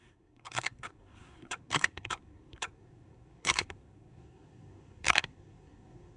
Sound effects > Other mechanisms, engines, machines
Fujifilm x-t3 shutter sounds. I made the recording myself on an iPhone 12